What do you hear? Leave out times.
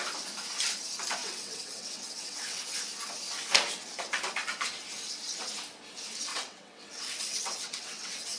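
Servo motors of small humanoid wrestling robots whirring, with irregular clattering and knocks from their metal frames as they grapple and hit the mat.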